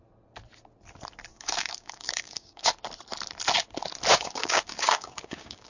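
Foil baseball-card pack crinkling and tearing as it is ripped open by hand: dense crackling that starts about a second in and stops near the end.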